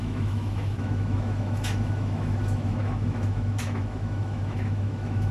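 Arçelik 3891KT heat-pump tumble dryer running just after start, its compressor giving a steady low hum. This is the normal compressor sound of the machine, not a sign of a fault. Two short clicks come about one and a half and three and a half seconds in.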